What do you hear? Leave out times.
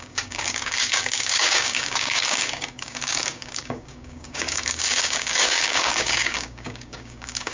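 Foil trading-card pack wrappers crinkling as packs of Cosmic Chrome baseball cards are ripped open one after another.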